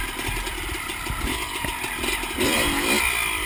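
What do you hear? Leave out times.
Onboard sound of a GasGas 250 four-stroke enduro bike's single-cylinder engine, revved up and down in bursts while picking through a muddy, rutted climb.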